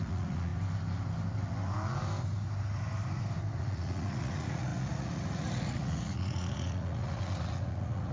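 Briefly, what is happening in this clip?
Engines of several pure stock dirt-track race cars running hard at race speed as the field goes by, a steady loud drone.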